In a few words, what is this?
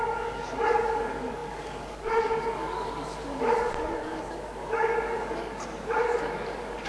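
dog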